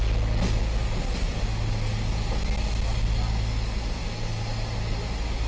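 Train locomotive engine running steadily, a loud low hum with a constant background rush.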